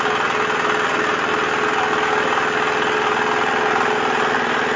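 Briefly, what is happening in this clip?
An areca nut cracking machine driven by an 8 HP single-cylinder diesel engine, running steadily under load, with the crusher rattling as it cracks the nuts.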